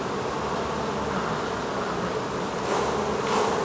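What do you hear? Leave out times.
Carniolan honey bees buzzing steadily around an opened hive.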